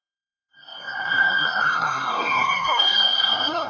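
Several police sirens sounding at once, starting less than a second in: one long tone gliding slowly down in pitch and jumping back up about three seconds in, over a rapid up-and-down yelp.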